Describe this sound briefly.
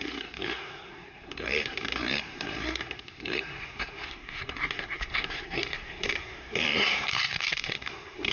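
Off-road dirt bike engine revved hard in repeated rising and falling bursts as the bike clambers up over rocks and roots.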